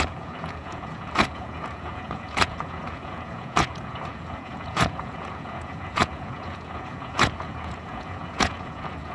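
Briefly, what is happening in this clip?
Dishwasher running its wash cycle, heard from inside the tub: a steady rush of spraying water.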